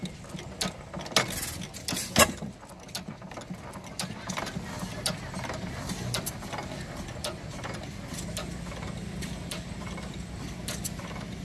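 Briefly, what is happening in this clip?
Antique stationary gas engines running.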